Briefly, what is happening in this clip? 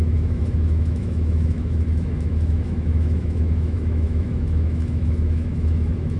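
Steady low drone heard inside a Class 170 Turbostar diesel multiple unit, from its underfloor diesel engine running, with a slight regular pulsing.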